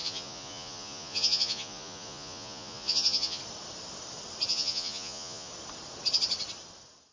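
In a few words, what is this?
treeshrew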